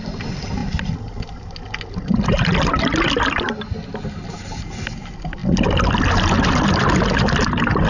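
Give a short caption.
Scuba diver breathing through a regulator underwater.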